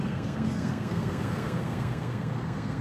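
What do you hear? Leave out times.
Busy street-market din: a steady low rumble of road traffic under many small caged birds chirping throughout.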